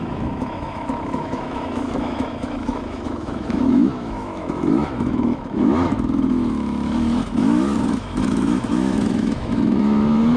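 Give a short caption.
Two-stroke enduro dirt bike engine being ridden hard. The revs climb and drop over and over with the throttle, with several louder bursts of acceleration.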